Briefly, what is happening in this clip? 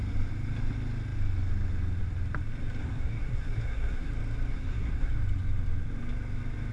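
Quad bike (ATV) engine running close up on a dirt trail, its revs stepping up and down with the throttle, with a couple of short clicks.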